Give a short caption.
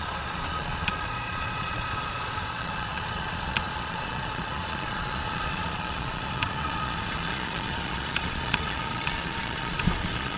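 Off-road vehicle engine running steadily at a cruise while riding over a gravel creek bed.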